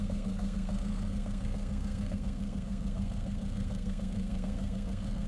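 2012 Ford Figo's four-cylinder petrol engine idling steadily with a misfire, with light irregular ticking over the hum. One fuel injector's connector is unplugged and the idle does not change, so that cylinder is not the one misfiring.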